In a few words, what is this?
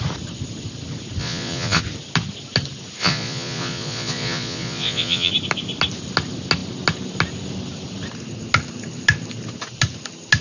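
rain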